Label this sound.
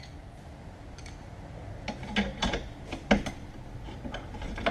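metal tapping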